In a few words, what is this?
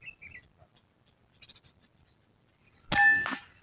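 air rifle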